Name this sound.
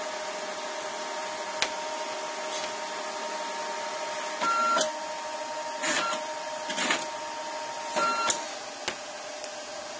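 photo printer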